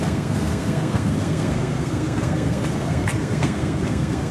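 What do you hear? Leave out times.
Steady outdoor hubbub of a riverside crowd: many indistinct voices over a constant low rumble, with a few scattered sharp clicks.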